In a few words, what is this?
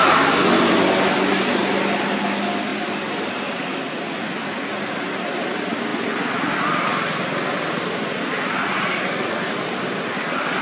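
ambient noise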